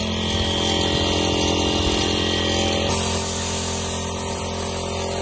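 A steady mechanical hum throughout; about two and a half seconds in, a compressed-air paint spray gun starts hissing steadily as it sprays paint.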